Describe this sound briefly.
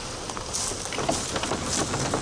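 Solar-charged electric Club Car golf cart driving over rough, dry grass, its tyres crackling and snapping through dry stalks and twigs in irregular clicks.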